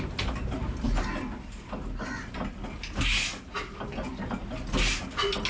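Old Ruston stationary diesel engine with a big flywheel turning over just after hand-cranking. A heavy low puff with a burst of hiss comes about every two seconds, with mechanical clatter between.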